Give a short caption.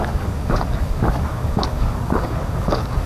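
Footsteps on a paved street at a steady walking pace, with a low steady rumble underneath.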